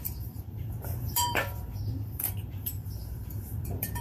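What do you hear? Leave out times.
Metal tools and small parts clinking against the detached engine of a 1982 Sachs moped during disassembly.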